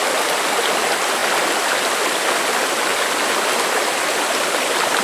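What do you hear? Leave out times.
Shallow rocky stream flowing over stones and small riffles: a steady, even rush of running water.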